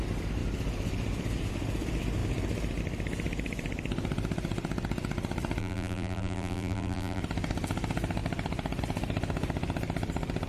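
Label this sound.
boat engine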